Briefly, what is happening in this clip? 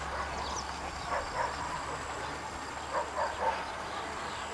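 Short, sharp animal calls, about a dozen in clusters of two or three, over a steady high insect whine.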